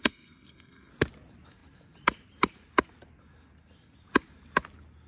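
Wood being chopped with a Fallkniven S1 knife: about eight sharp blows in small irregular groups, each with a short ring.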